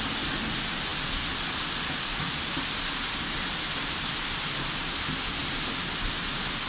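Heavy thunderstorm rain pouring down, a steady, even hiss.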